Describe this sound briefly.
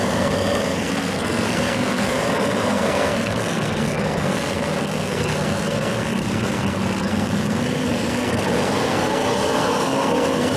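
Several demolition derby cars' engines revving at once, their pitches rising and falling and overlapping.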